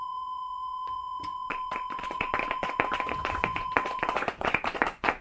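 Steady single-pitch test-card tone, the stand-by signal for a broadcast interruption, which cuts off about four seconds in. Scattered hand claps begin about two seconds in and build into a thin round of applause.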